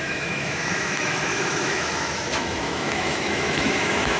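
Triangle Tube Prestige Solo gas boiler running with its burner lit: the combustion blower fan and burner give a steady whooshing hum. The boiler is firing normally on a new igniter. A few faint clicks come near the end.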